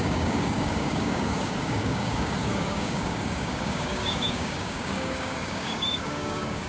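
Ocean surf breaking and washing up over a sandy beach: a steady rushing hiss with a low rumble, with two brief high chirps about halfway through and again near the end.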